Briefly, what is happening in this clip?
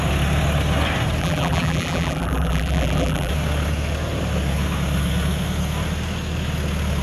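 Landini diesel tractor engine running steadily under load while towing a trailer heavy with oil palm fruit bunches, easing slightly as it pulls away.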